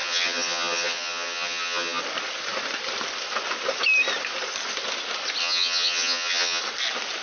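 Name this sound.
warbler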